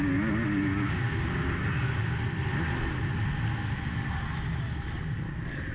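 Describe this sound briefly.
250 cc four-stroke motocross bike engine at racing pace, heard from on board: revs repeatedly climb and drop as the rider opens the throttle and shifts between corners and straights.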